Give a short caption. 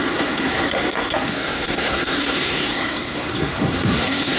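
Electric stand mixer whisking egg whites and sugar into meringue, its motor and balloon whisk running steadily in a steel bowl.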